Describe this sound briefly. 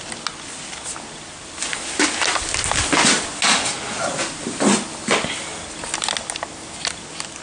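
Handling noise.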